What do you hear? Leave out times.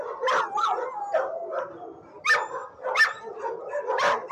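Many shelter dogs barking, yipping and howling at once in a kennel block, a dense overlapping din of sharp barks and rising and falling howls without a break.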